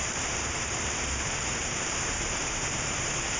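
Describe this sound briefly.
Heavy tropical-storm rain falling steadily in a continuous even hiss, with gusting wind.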